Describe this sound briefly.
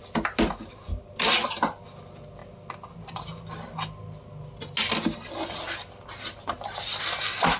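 A cardboard box being cut open with a utility knife.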